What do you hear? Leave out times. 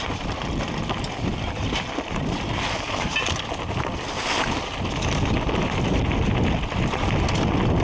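Wind rushing over the microphone while a mountain bike rides over a rocky trail, its tyres crunching on stones and the bike rattling with frequent small knocks.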